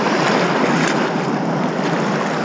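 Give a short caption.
Shallow sea water washing and lapping in slow swells.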